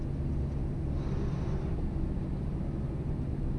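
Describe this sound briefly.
Truck's diesel engine and road noise heard from inside the cab while driving, a steady low drone.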